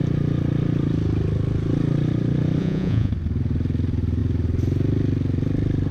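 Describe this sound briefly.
Off-road motorcycle engine running close to the microphone while under way.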